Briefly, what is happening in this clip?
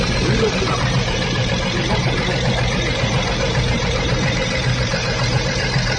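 Nissan Diesel 6TW in-line six-cylinder truck diesel engine idling steadily.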